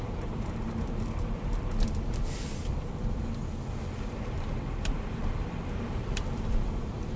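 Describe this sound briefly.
Saab 9-5 2.3t's turbocharged four-cylinder engine and tyre noise heard from inside the cabin: a steady low rumble with a faint hum as the car speeds up from about 15 to 50 km/h on wet roads.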